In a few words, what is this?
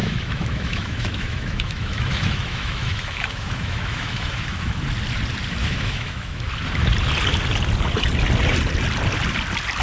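wind and water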